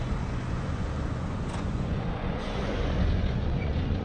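Steady street traffic noise from a line of slow-moving cars, with a low rumble of wind buffeting the microphone as the bicycle rides past them.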